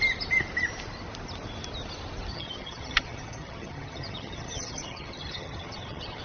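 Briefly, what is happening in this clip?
Small woodland birds calling and chirping, with thin high notes scattered throughout.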